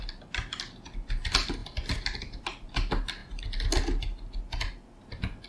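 Typing on a computer keyboard: short, irregular runs of keystrokes with brief pauses between them.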